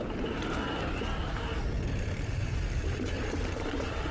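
Steady low rumble of wind on the microphone and knobby tyres rolling over a dirt forest trail as a Giant Trance E+ Pro 2 electric mountain bike is ridden, with a few small clicks and rattles from the bike.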